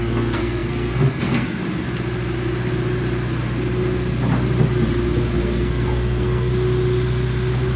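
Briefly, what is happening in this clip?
The engine of a long-reach excavator on a river pontoon barge running steadily while the arm swings and the bucket dumps mud.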